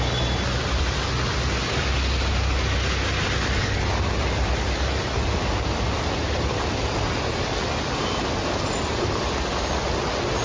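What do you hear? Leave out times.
Heavy rain falling steadily on a city street, a continuous hiss of rain on wet road and pavement.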